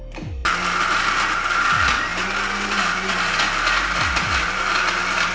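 Electric mixer grinder (Indian mixie) switching on about half a second in and grinding a coarse chutney mix of roasted chillies, spices, garlic, onion and tamarind in its steel jar: a loud, steady whirring grind.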